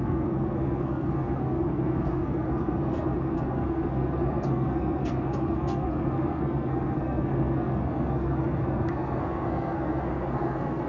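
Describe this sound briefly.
Steady cabin noise of a Boeing 737 MAX 8 in flight, heard from a window seat beside the wing: the CFM LEAP-1B turbofan's drone and airflow rush, with a low steady hum underneath.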